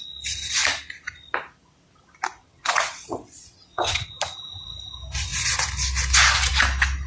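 Pages of a large photo book being turned by hand: a series of short paper swishes and rustles, with a longer rustle near the end.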